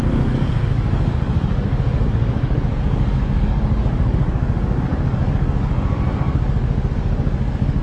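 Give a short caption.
Motorbike engine running steadily while riding, over a constant noisy rush of wind and road.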